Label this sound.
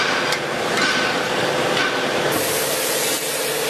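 hand tools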